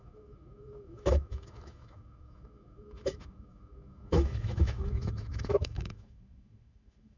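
Metal knocks and clatter from a small geared electric motor being handled on a wooden workbench: one sharp knock about a second in, a lighter one a couple of seconds later, then a run of knocks and rattling for about two seconds before it goes quiet.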